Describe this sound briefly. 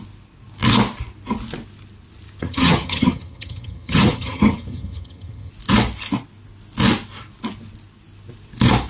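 Kitchen knife chopping celery leaves on a wooden cutting board.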